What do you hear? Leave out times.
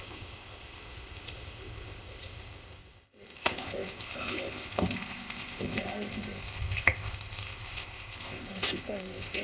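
Breaded vegetable cutlets deep-frying in hot oil in a kadhai: a steady sizzle with crackling pops, and occasional clicks of a metal spatula against the pan as the cutlets are turned.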